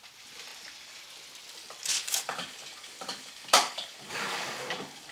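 Kitchen clatter: a few sharp clanks and knocks as the oven door is worked and a baking dish is handled, the loudest a single sharp clank about three and a half seconds in.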